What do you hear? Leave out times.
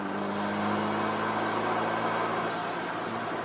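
2013 Hyundai Veloster Turbo's turbocharged four-cylinder through a custom Magnaflow 12886 exhaust, heard through the open driver's window.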